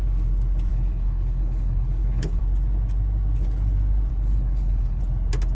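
Ford 289 V8 with a two-barrel carburetor at a nice, quiet idle, in gear through the three-speed automatic as the car rolls off slowly, heard from inside the open cabin. A sharp click comes about two seconds in and another near the end.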